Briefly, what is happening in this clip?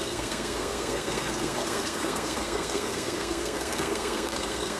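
Kitchen sink tap running steadily.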